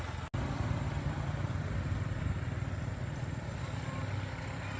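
Motorbike engine running steadily at low revs, a continuous low rumble; the sound drops out for an instant about half a second in.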